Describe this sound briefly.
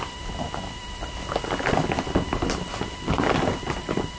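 Paper vacuum cleaner bags being unfolded and handled: faint, intermittent rustling and crinkling with a few light knocks.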